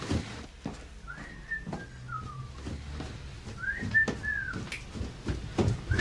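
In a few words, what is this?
whistling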